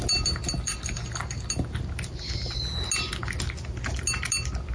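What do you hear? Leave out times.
Cat licking a lickable tuna treat from a ceramic bowl: soft, faint wet licking clicks, with a few light clinks as its mouth knocks the bowl.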